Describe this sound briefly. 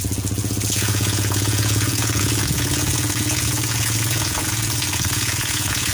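A water stream from a hose pipe pouring and splattering steadily onto a person bathing and the ground, a continuous hissing spray.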